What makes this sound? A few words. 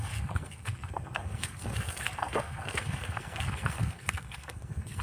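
water splashing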